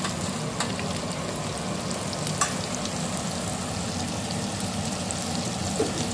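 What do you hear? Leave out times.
Corn-flour-coated chicken drumsticks deep-frying in a pan of hot oil: a steady, dense sizzle and crackle.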